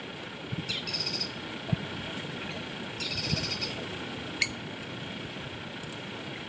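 A bird calls twice in short, rapid, high-pitched chattering bursts over a steady outdoor background, with a sharp click about four and a half seconds in.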